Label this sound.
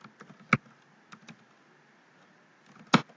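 computer keyboard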